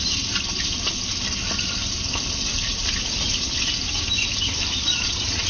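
Rui fish pieces frying in hot mustard oil in a kadai: a steady sizzle with scattered small pops.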